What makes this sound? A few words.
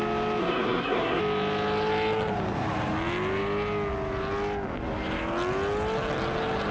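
car engine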